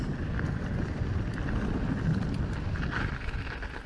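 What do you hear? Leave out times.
Wind buffeting the microphone and the tyres of a Santa Cruz Megatower mountain bike rumbling over a dirt and gravel trail at speed, with scattered clicks and rattles from the bike.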